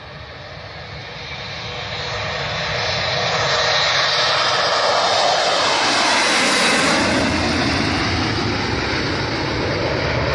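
Boeing 737-200's JT8D turbojet engines at take-off power as the jet flies low overhead. The sound grows steadily louder, and about six and a half seconds in it peaks with a falling sweep in pitch as the aircraft passes. A loud low rumble follows as it climbs away.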